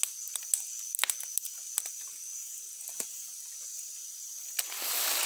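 Small wood campfire crackling, with frequent sharp pops, over a steady high-pitched background drone. Near the end a rising hiss swells for about a second.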